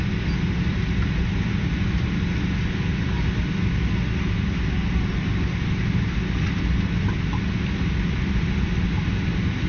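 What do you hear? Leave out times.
Steady low rumble and hiss inside an Embraer E-190 airliner's cabin while it stands at the gate, with faint steady whining tones above it.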